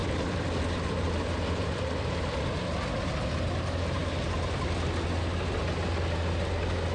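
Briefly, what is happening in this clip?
Kubota rice combine harvester running under load as it cuts and threshes rice: a steady, loud, low engine drone without a break.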